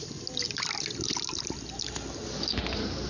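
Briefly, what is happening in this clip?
Water dripping and splashing as wet spinach leaves are lifted from a bowl of washing water and dropped into a pan of simmering dal.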